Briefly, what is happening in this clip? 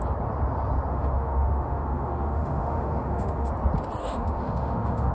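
Outdoor background noise: a steady low rumble with scattered faint clicks and rustles.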